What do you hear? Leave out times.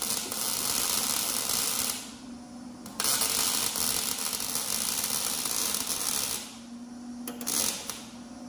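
Wire-feed (MIG) welder laying beads on a steel frame.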